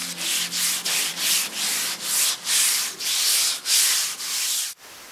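Hands scrubbing fine sand back and forth over the surface of a peeled Kitayama cedar log. This is suna-migaki, sand polishing, the final finishing of the log. It makes a rhythmic rasp of about three strokes a second that cuts off near the end.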